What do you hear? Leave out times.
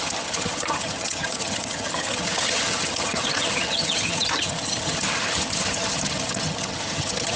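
Small campfire of black spruce twig kindling and split sticks crackling and popping as it catches.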